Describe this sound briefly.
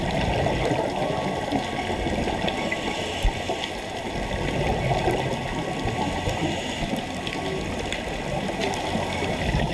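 Muffled underwater noise heard through a camera's waterproof housing: a scuba diver's regulator breathing.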